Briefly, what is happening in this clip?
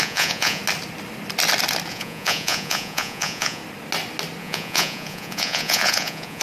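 Crisp crinkling and sharp plastic clicks as fingers handle and turn a sealed Wonder King plastic candy egg, its thin plastic shell and wrapping ticking and rustling in irregular quick clusters.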